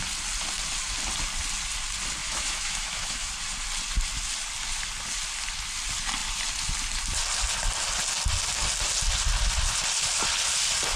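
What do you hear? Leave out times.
Food sizzling in hot oil in a pan while being stirred, with small scraping ticks from the utensil.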